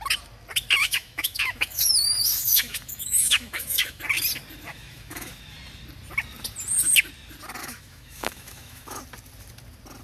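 Long-tailed macaques squealing and screeching in a run of short, high, wavering calls, thickest in the first half and flaring again about six and a half seconds in.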